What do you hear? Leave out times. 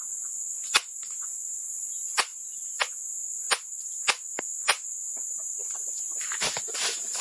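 Steady high-pitched drone of insects in the forest, with scattered sharp clicks and knocks.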